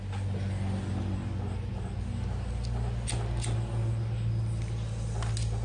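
Traxxas TRX4 RC crawler switched on, giving off a low steady electric hum, with a few sharp clicks in the middle.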